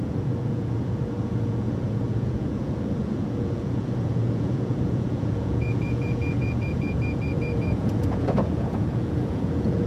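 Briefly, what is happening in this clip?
Automatic tunnel car wash heard from inside the car: a steady machinery rumble.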